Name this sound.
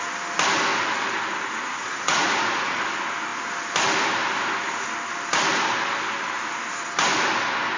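forging hammer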